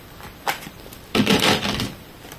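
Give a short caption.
Tarot cards being handled and drawn from a deck: faint scattered clicks and rustles.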